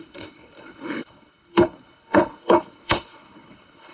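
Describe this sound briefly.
A machete chopping a thin bamboo stick against a log.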